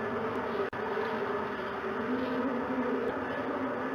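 Steady low buzzing hum from a nest-box camera's microphone, with no bird calls. It cuts out for an instant just under a second in.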